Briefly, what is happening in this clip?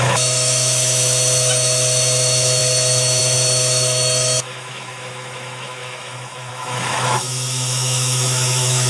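A 3018 CNC router's small spindle motor runs with a steady hum while the engraving bit cuts into a brass plate, with a high hiss from the cut that drops away and comes back.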